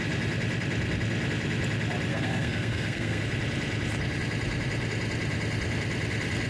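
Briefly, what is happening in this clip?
Four-wheel-drive engine idling steadily while the vehicle waits, hooked to a snatch strap for a sand recovery.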